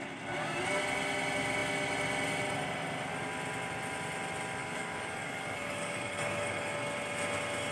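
Singer high-speed industrial sewing machine driven by a Yuasa servo motor set to 1500 rpm, starting from the pedal about half a second in and running steadily with an even machine whine.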